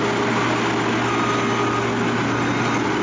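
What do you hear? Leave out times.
John Deere 328 skid steer loader's 82 hp turbo diesel running hard as the machine digs and drives, its engine note dipping now and then.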